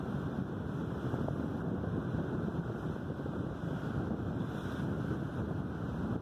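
Steady wind noise buffeting the microphone over the rush of sea water along a moving boat.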